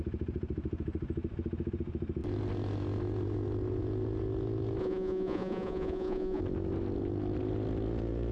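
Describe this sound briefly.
KTM RC 390's single-cylinder engine through an SC Project aftermarket exhaust, ridden in traffic.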